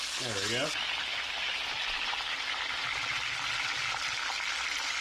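Whole masala-marinated fish shallow-frying in hot oil in a stainless steel pan: a steady, loud sizzle with scattered small crackles.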